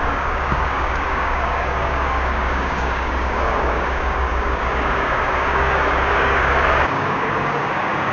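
Steady outdoor background noise, like distant traffic, with a low rumble that drops away about seven seconds in.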